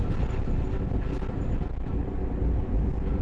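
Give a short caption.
A bus's engine running hard under load as the bus travels at speed, heard loud from inside the bus, with a constant low drone and occasional rattles from the bodywork.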